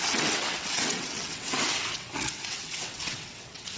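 Bubble wrap and plastic packing tape crinkling and rustling as a parcel is cut open with scissors, in a string of short scratchy crackles.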